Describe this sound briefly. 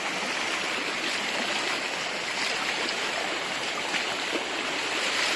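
Shallow stream rushing and splashing over rocks, a steady water noise.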